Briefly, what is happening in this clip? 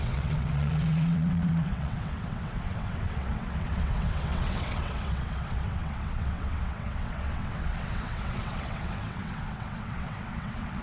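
A rubber-powered Guillows Bird Dog model plane being hand-launched.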